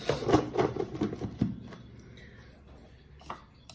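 Kitchen utensils clattering as dough is made ready for kneading: a spoon knocking against a plastic container and mixing bowl in a quick run of clicks and knocks, then quieter handling with a single knock near the end.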